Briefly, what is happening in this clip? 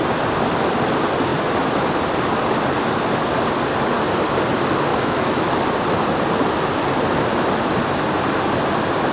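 A brook rushing and cascading steadily, a constant even roar of moving water.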